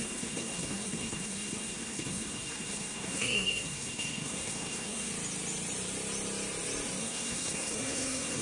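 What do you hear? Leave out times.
Steady outdoor background hiss.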